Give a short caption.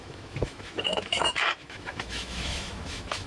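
Crockery and utensils handled on a kitchen counter: irregular clinks and knocks of a cup and spoon set down and moved about on tile and a wooden board, with occasional scrapes.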